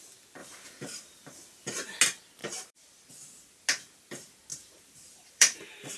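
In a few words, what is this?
spoon and pan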